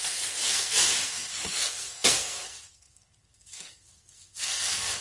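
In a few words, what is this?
plastic bag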